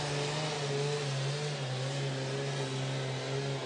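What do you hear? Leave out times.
Diesel engine of a 3.5-tonne sport-class pulling tractor running flat out under full load as it drags the brake sled.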